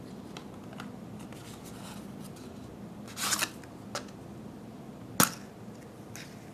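Hands handling a chocolate-egg blind box: a few faint clicks, then a brief rustle of the packaging just before the middle. About two seconds later comes a single sharp plastic snap as the green toy capsule is popped open.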